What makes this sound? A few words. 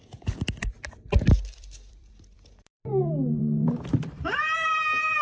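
cat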